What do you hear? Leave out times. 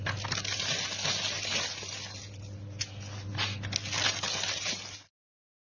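Corn sheller stripping kernels from an ear of maize: a continuous scraping noise dotted with sharp clicks over a steady low hum.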